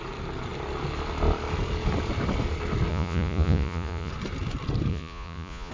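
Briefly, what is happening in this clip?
Yamaha Aerox scooter's single-cylinder engine running steadily while being ridden along a rough dirt trail, heard from the handlebar under a heavy low rumble with frequent small knocks.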